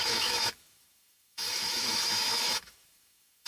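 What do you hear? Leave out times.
Pioneer car radio's FM tuner stepped through the band.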